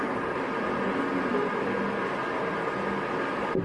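Steady background hiss and hum of a hall, with a single short knock near the end as a drinking glass is set down on the table.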